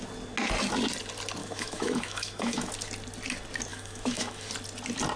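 A spoon stirring meat, onions and carrots in freshly added water in a hot cooking pot: liquid sloshing with scattered light scrapes and clicks, and a sharper knock against the pot just under half a second in.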